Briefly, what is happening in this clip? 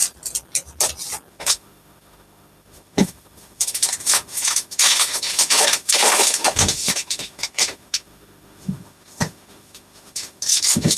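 Foil wrapper of a Bowman baseball card pack crinkling and tearing as it is opened by hand, in short crackly bursts with scattered small clicks from handling the pack and cards.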